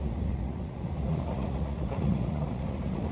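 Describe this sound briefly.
Interior running noise of a JR 113-series electric train at speed: a steady rumble of wheels on rail with a few faint clicks.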